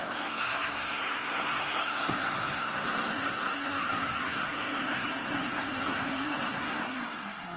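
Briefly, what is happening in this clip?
Crown CT13551-110RSV brush sander (burnishing machine) starting and running unloaded with a steady motor whine.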